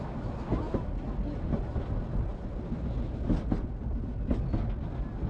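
Narrow-gauge steam train of the Brocken railway running: a steady low rumble with a few sharp clacks in the second half.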